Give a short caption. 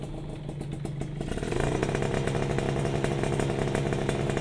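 Suzuki Satria two-stroke single-cylinder motorcycle engine with an aftermarket CMS ABRT20 underbelly exhaust, revved while standing.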